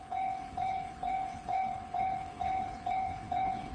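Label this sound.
train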